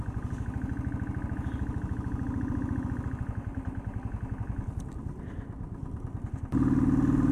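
Small vehicle engine running steadily under way, with a rapid throbbing beat; it gets louder about six and a half seconds in.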